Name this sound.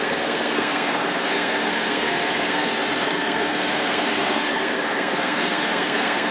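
paint sprayer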